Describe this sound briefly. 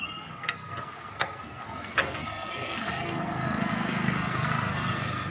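Road traffic going by, with two vehicles passing one after another.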